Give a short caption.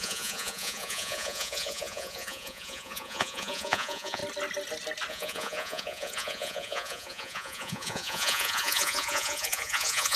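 Tap water poured from a bucket into a glass aquarium, splashing onto the gravel and into the rising water as the tank fills.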